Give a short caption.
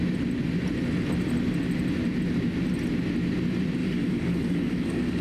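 Cabin noise inside a Boeing 787-8 taxiing: its GEnx turbofan engines running at low taxi thrust, heard through the cabin as a steady hum with a few low tones over an even rush.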